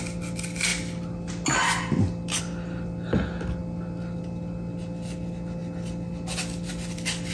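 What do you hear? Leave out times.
Knife cutting the core out of apple quarters on a cutting board: faint scraping with a few light knocks.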